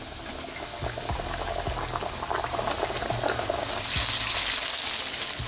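Chicken pieces coated in seasoned flour shallow-frying in hot oil: a steady bubbling sizzle full of small crackles. It grows louder about three and a half seconds in, then eases off.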